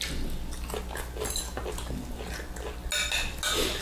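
Spoons and forks clinking and scraping against plates and a glass salad bowl while people eat, with two sharper clinks about three seconds in.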